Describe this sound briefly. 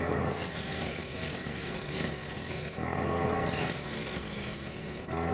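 Backpack brush cutter's petrol engine running and spinning a grinding disc on the cutter head.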